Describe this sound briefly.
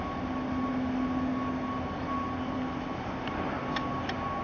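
A large container ship's engines and onboard machinery, running as it passes close by. It makes a steady drone with a constant low hum and a fainter, higher steady tone.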